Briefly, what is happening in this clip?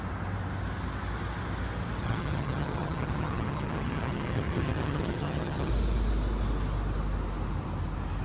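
Road traffic noise.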